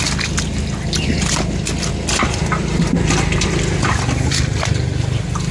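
Scattered wet slaps, squelches and rustles of large catfish being gripped and dropped onto wet grass, with one louder thump about three seconds in.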